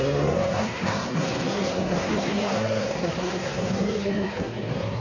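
Motoball motorcycle engine revving, its pitch rising and falling repeatedly as the throttle is worked.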